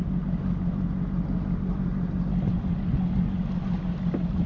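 Outboard motor of a bass boat running steadily with a constant low hum, mixed with wind and water noise as the boat moves across the lake.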